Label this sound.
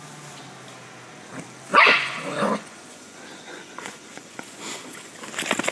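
dog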